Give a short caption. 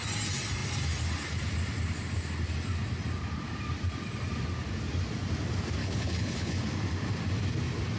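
Double-stack container train's well cars rolling past on a curve: a steady rumble and rattle of wheels on rail.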